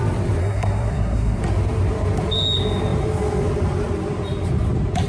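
Volleyball match ambience: a steady low rumble of background noise with a few sharp ball strikes, the loudest about five seconds in.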